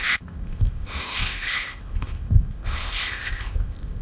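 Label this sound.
fishing reel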